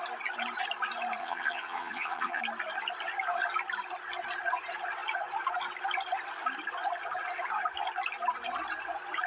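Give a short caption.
Aquarium water bubbling steadily, a dense stream of small bubbles popping and trickling at the surface, over a faint low hum.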